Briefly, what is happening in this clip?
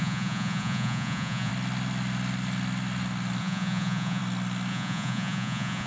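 John Deere tractor's diesel engine running steadily under load while tilling.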